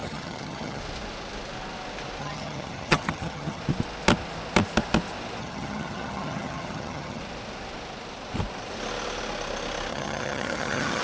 Sound effects > Human sounds and actions
20250326 PlOrfila Humans Traffic Commerce Chaotic Energetic
Chaotic, Commerce, Energetic, Humans, Traffic